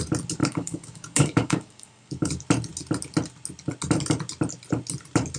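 Typing on a computer keyboard: a run of quick, irregular key clicks, with a short pause about halfway through.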